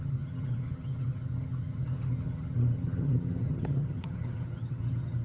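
A steady low hum with evenly spaced overtones, loud and unchanging throughout. A few faint high chirps and a couple of light clicks about three and a half seconds in sit on top of it.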